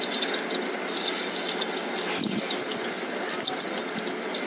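Boiled potato sticks deep-frying in hot oil in a kadai: a steady sizzle with fine crackling throughout, as more raw pieces are dropped into the oil.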